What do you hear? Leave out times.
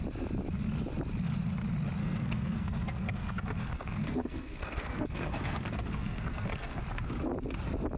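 Wind buffeting a bike-mounted camera's microphone as a mountain bike rides fast down a dirt trail, with the rumble of the tyres and frequent knocks and rattles of the bike over the rough ground.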